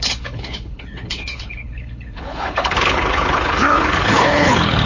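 A few light clicks as the cultivator is hitched on, then about two and a half seconds in the mini DIY tractor's motor starts up and runs steadily as the tractor pulls the cultivator through the sand.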